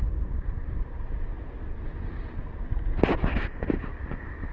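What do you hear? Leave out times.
Powerboat under way through a chop: wind buffeting the microphone over the steady drone of the boat's engine.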